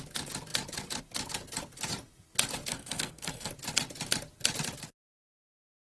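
Typewriter keys being struck in a rapid, uneven run of clicks. The typing pauses briefly about halfway, resumes with one louder strike, and cuts off suddenly about four and a half seconds in.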